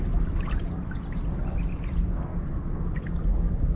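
Shallow tidal water lapping and trickling in small ticks and splashes, over a steady low rumble of wind on the microphone.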